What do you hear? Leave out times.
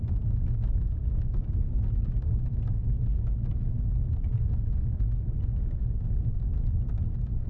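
Steady low rumble of a car driving on a wet road, heard from inside the cabin, with rain pattering on the windshield as scattered light ticks.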